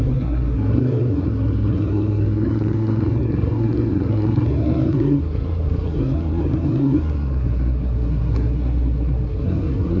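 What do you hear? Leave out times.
Ducati Monster 1100 EVO's air-cooled L-twin through a Termignoni exhaust, running steadily at low revs.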